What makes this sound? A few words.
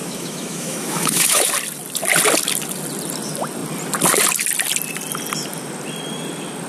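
water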